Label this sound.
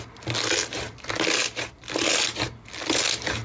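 slime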